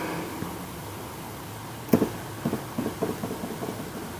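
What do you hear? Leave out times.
Handling noise.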